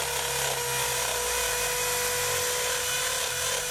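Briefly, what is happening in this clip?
DIY CNC router cutting plywood.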